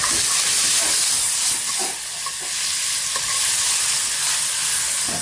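Shrimp frying in butter in a nonstick pan, a steady sizzle, with a few faint knocks as the shrimp are turned and the pan is moved.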